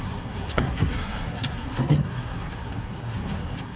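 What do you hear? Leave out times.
Screw-type brake caliper piston compressor being wound in by hand to push back a rear caliper piston, with scattered metallic clicks and clinks from the tool and its handle and a few louder knocks.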